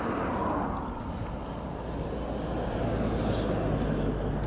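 Steady running noise of a moving vehicle with wind rush, an even rumble and hiss, with a faint low engine hum rising partway through.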